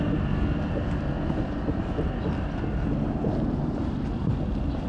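Steady low rumble of wind on the camera microphone mixed with road traffic, heard while walking along a street. There is one sharp click about four and a half seconds in.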